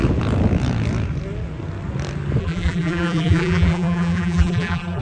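Motocross bike engine revving on the track, its pitch rising and falling as the rider works the throttle through the gears.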